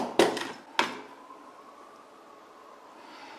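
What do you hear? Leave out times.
Tools and a circuit board being handled and set down on a workbench.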